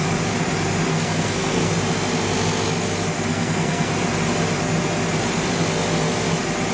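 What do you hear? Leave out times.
Rotary sandpaper wheel of a shoe-finishing machine sanding the grain surface off a leather outsole.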